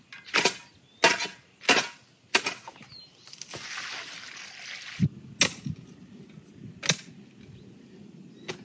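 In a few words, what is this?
digging tool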